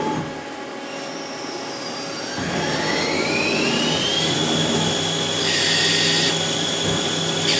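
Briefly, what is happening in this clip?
Mazak CNC lathe spindle speeding up with a rising whine that settles into a steady high tone.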